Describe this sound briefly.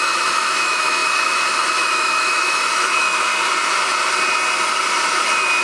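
Electric heat gun running steadily: a constant fan-and-air rush with a thin high whine on top.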